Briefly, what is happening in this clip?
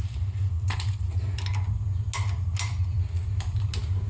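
A cordless power ratchet runs bolts into a full-floating axle hub.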